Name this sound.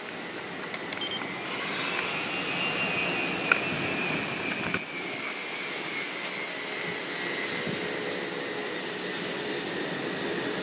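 jet engine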